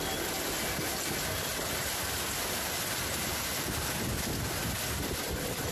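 Steady rushing noise of heavy rain and floodwater as cars wade through a flooded street, with wind buffeting the microphone in low, uneven rumbles from about three and a half seconds in.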